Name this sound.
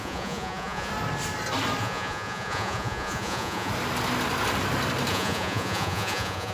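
background noise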